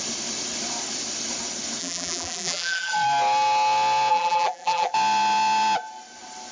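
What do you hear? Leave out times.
Peppercorn A1 Pacific steam locomotive 60163 Tornado hissing steam.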